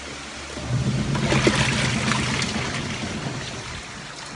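Water running and splashing in the laundry area, over a steady low hum that starts about a second in.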